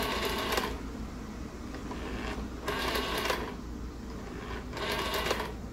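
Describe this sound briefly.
Rotary dial of a 1975 East German RFT Variant telephone being dialled digit after digit.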